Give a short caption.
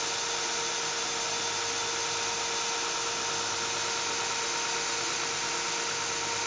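Belt grinder running with a 120-grit belt over a soft silicone contact wheel: a steady motor whine over belt hiss.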